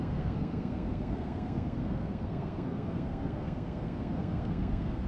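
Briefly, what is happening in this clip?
Ocean surf washing steadily onto a beach, with wind on the microphone.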